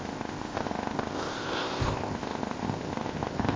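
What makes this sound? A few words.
cat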